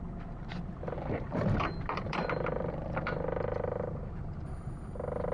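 A large leerfish (akya) hauled over the side of a small boat onto the deck: a cluster of loud knocks and thumps about one and a half seconds in, followed by a buzzing drone that stops and starts again near the end.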